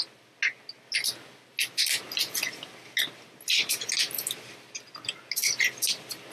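Plastic snack wrapper crinkling and rustling in irregular short bursts as it is handled and pulled open.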